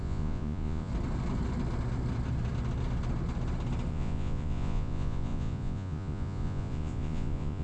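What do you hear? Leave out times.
Ford Tri-Motor's radial engines running at low taxi power, heard from inside the cabin.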